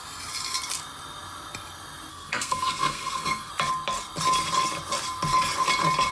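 Wooden spoon stirring and knocking against a non-stick pan while whole cumin seeds, bay leaves and black peppercorns are tempered in oil. The stirring starts about two seconds in as a run of short knocks and scrapes, and stops shortly before the end.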